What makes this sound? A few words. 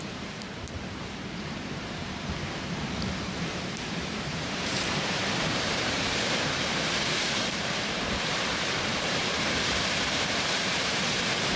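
campfire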